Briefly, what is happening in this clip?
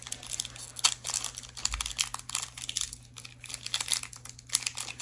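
Pokémon trading-card booster pack's foil wrapper crinkling and tearing as it is opened by hand, in irregular bursts of crackling.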